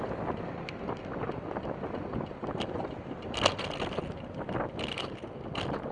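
Bicycle riding on a city road: wind rushing over the bike-mounted camera's microphone, with sharp rattling clicks from the bike and mount over bumps, the loudest about three and a half seconds in.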